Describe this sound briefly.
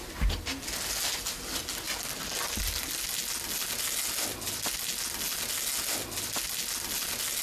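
Crinkling and crackling of a plastic snack-cake wrapper being handled and opened, a dense run of small crackles.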